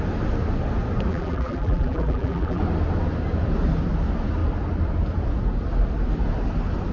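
City street ambience: a steady low rumble of traffic, with a faint steady tone and one short tick about a second in.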